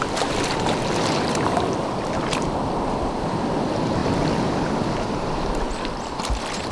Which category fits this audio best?
Soundscapes > Nature